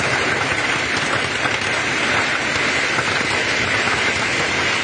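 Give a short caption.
Hail and heavy rain pelting down in a storm: a loud, steady hiss with no let-up.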